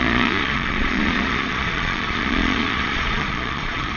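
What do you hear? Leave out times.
Off-road motorcycle engine running as it is ridden along a trail, the revs rising and falling.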